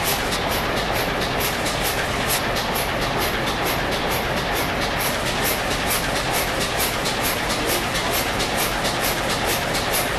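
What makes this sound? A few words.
diesel engine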